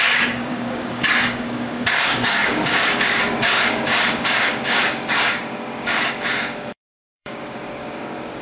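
Bottle brush scrubbing out a drilled anchor hole, in repeated scraping strokes, about one a second at first and then about two a second. The strokes cut off suddenly near the end, leaving a faint steady hiss.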